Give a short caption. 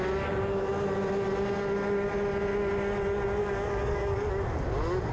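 Racing kart engine at full throttle, heard close up from the kart itself: it holds a steady high pitch for long stretches, dipping and climbing back up several times.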